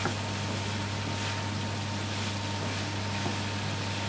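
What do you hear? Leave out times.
Wooden spoon stirring chickpeas and vegetables in a steel frying pan.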